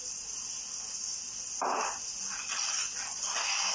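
Vegetables frying in a pan with a faint steady sizzle. A single knock about two seconds in, then a few softer clatters of kitchen things being handled.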